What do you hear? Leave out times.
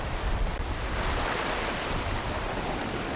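Wind buffeting the microphone over water rushing along the hull of an aluminium sailing yacht under way.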